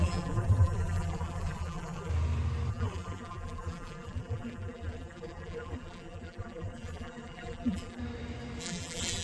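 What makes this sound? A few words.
freight train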